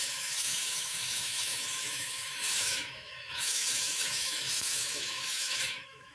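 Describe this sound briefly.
Diced pumpkin, onion and carrot sizzling in hot oil in a pot while being stirred with a spatula.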